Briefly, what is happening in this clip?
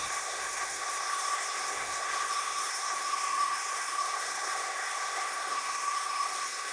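Electric chainsaw starting with a rising whine and running at a steady high pitch as it cuts into a tree trunk.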